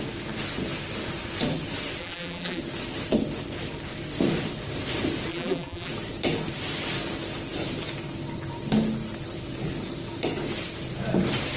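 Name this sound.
wok stirring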